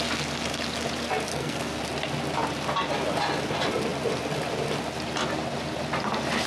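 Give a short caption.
Food frying in a kitchen.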